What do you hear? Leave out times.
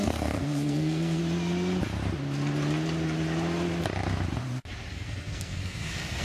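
Rally cars accelerating hard out of a gravel corner one after another, each engine's pitch climbing and dropping back with quick upshifts over the hiss and spray of gravel thrown by the tyres.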